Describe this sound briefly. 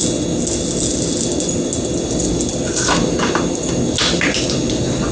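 Mostly near silence, with faint rustles and small clicks of hands handling a plastic range control board and its peeled-off membrane overlay.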